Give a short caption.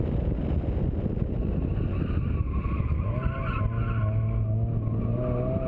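Turbocharged Honda D16 four-cylinder engine in a Civic revving hard under acceleration.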